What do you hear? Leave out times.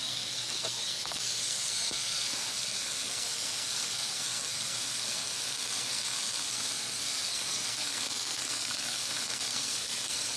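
K'nex roller coaster running: a steady motor hum and hiss throughout.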